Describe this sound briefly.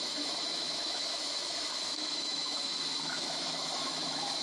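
Scuba diver's breathing through a regulator, heard underwater.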